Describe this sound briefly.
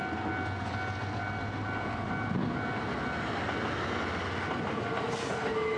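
Level crossing warning bell ringing steadily while a KiHa 75 diesel railcar set pulls out.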